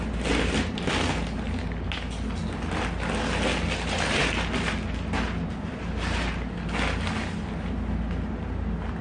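Plastic parcel packaging crinkling and rustling in irregular swells as it is pulled open and handled, with a sharp click about one and a half seconds in and another near the end.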